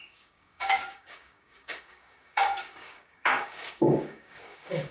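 Kitchen clatter: a metal spoon clinking and knocking against a bowl and a large round metal baking tray, several separate strikes with short gaps between. The loudest is a dull knock about four seconds in.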